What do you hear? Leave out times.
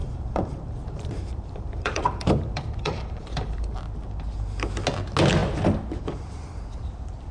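Scattered clicks and knocks of a car's exterior door handle and its plastic parts being pried with a screwdriver and pulled free by hand.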